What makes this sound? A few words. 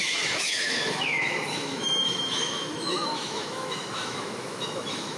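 animal call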